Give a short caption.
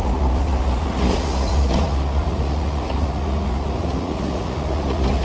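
Hong Kong double-decker electric tram running along its street track, heard from on board: a steady low rumble of the tram and its wheels on the rails, with light rattles and clicks.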